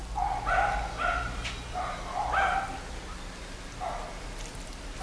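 A small dog yapping: about eight short, high barks at irregular spacing, over a low steady hum.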